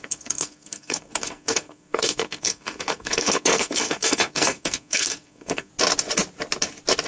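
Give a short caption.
Steel terminal bolts with washers being fitted and turned by hand into the brass terminals of a LiFePO4 battery.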